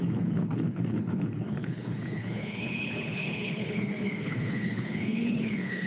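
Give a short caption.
Electric ducted fan (JETFAN-120 PRO) of an RC jet at low throttle while the model taxis on grass.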